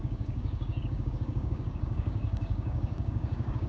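A steady low rumble that flutters rapidly, with a few faint, short chirps of small birds.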